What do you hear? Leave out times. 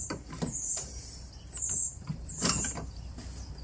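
Scattered metal clunks, clicks and scrapes as an aftermarket front strut brace is wiggled into place over the strut-top bolts of a BMW E60, with a few louder knocks along the way.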